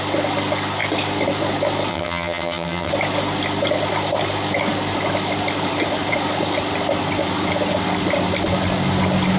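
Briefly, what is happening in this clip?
Aquarium water trickling and splashing steadily, with many small drips and plops.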